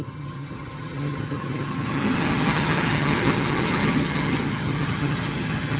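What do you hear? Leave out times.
New Jersey Transit diesel-hauled passenger train passing close along the platform.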